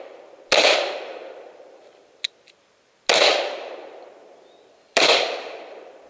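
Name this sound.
revolver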